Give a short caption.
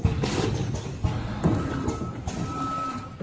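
Automom ATM-320C vertical form-fill-seal packing machine with a measuring-cup filler running.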